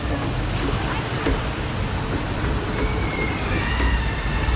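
Rushing water in a log flume channel around the floating boat: a steady, even wash of water noise.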